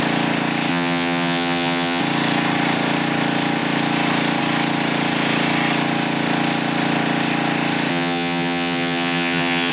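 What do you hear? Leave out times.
Pressure washer running steadily, its jet hissing as it blasts water onto a wet muskrat hide on a board to strip off fat and flesh.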